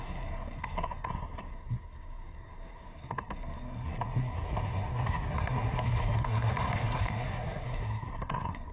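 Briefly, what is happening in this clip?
Airflow rushing and buffeting over a wing-mounted GoPro HD Hero during hang-glider flight: a low, continuous rumble that swells and eases with the air speed and gusts.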